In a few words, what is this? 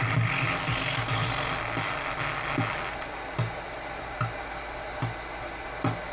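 stereo amplifier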